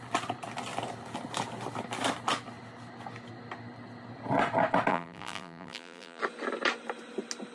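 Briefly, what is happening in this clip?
Paper flour bag crinkling and rustling as flour is poured and shaken into a large glass Mason jar, with many light taps and clicks against the glass.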